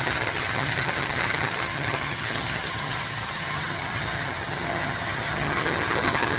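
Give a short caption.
Model Class 47 locomotive hauling a train of model coaches around a model railway layout: a steady whirring and rattling of the motor and wheels on the track, swelling slightly now and then.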